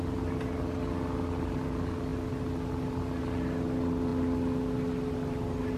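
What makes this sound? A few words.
engine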